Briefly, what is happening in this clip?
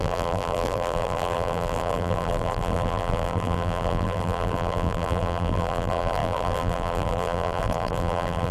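Steady, loud wind rushing and buffeting over a bike-mounted action camera's microphone at about 38 km/h, mixed with tyre noise from road-bike tyres on wet asphalt.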